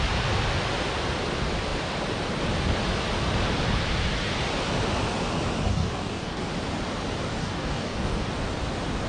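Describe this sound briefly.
Ézaro waterfall, where the Xallas river drops about 40 m down granite cliffs into a pool: a steady rush of falling water.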